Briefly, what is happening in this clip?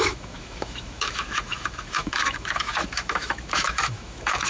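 A man chewing hot-pot food.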